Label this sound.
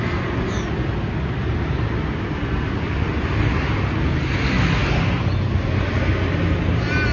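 crow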